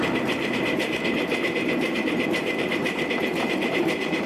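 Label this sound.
steam locomotive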